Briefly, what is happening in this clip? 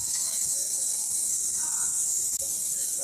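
A few light metallic clicks and taps from hands and tools working on a disassembled automatic transmission.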